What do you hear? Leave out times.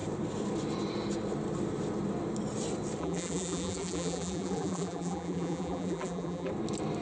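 Small plastic construction bricks being handled and pressed together.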